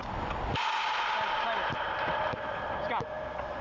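A football being struck and passed during a drill: several sharp kicks, with players' voices. A loud, sustained noise starts about a second in and lasts about two seconds.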